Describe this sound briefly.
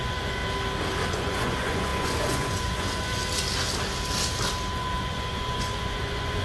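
Demolition excavator working.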